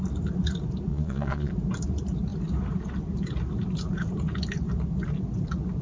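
Close-up chewing of a chicken wing: irregular wet smacks and small mouth clicks, several a second, over a steady low hum.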